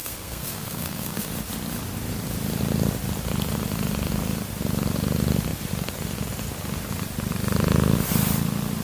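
Calico cat purring softly while being stroked, a low rumble that pulses with her breathing and grows louder about two and a half seconds in. A brief rustle comes near the end.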